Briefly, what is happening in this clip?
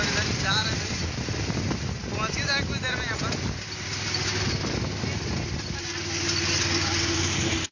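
A passenger vehicle's engine drones steadily as it drives, heard from inside the crowded open-sided cabin.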